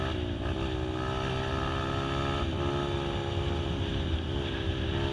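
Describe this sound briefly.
A small vehicle's engine running steadily under way, its pitch rising and falling slightly.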